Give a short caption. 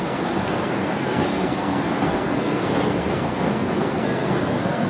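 Kiddie-ride train running steadily around its track, a continuous even noise of the cars and wheels on the rails.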